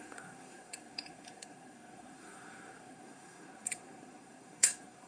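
Light clicks of an out-the-front knife's metal parts being handled and fitted together, then a louder click about three and a half seconds in and a sharp, loud click about a second later.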